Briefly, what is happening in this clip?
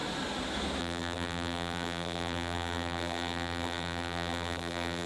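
GWR Hitachi Class 800 train moving slowly along the platform road: a steady rumble of wheels on rails.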